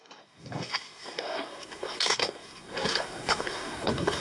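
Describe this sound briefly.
A hiker walking on rocky ground: uneven footsteps and sharp, irregular taps of a trekking pole on stone, with wet brush rustling past.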